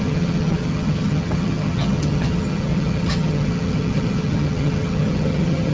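Airbus A350-900 cabin noise while taxiing: a steady low rumble and hiss with a faint steady hum, and a few light ticks about one and a half to three and a half seconds in.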